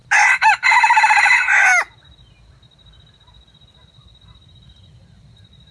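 Wild red junglefowl rooster crowing once, a stuttering crow of about two seconds: a short note, a brief break, then a longer note that ends in a falling drop.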